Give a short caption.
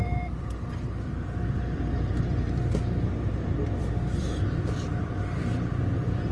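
Inside a Taipei Metro high-capacity steel-wheel train pulling out of a station.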